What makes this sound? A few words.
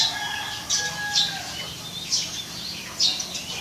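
birds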